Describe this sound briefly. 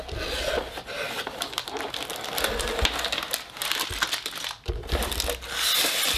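Cardboard LEGO box being opened and clear plastic bags of bricks pulled out, rustling and crinkling.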